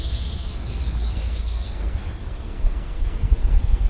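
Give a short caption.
Outdoor backyard ambience.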